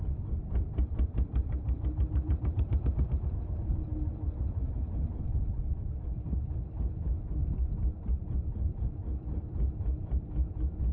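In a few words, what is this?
boat engine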